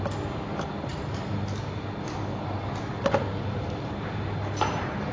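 Small clicks and scrapes of a screwdriver turning a terminal screw on a plastic 8-pin relay socket to clamp a wire. The clearest clicks come about three and four and a half seconds in, over a steady low hum.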